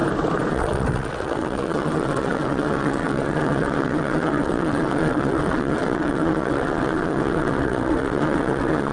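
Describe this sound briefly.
Ecotric 26-inch fat-tire electric bike riding fast along a dirt trail at about 20 mph: a steady hum from the wide tires on the ground and wind rushing over the chest-mounted camera.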